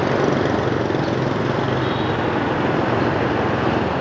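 Steady drone of a motorbike engine and road noise while riding through city traffic.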